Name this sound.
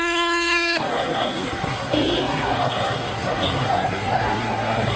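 vehicle horn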